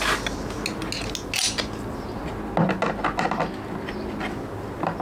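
Irregular clusters of sharp clicks and light metallic clatter: a small Phillips screwdriver working the tiny size-1 screws in the plastic housing of a van's side mirror.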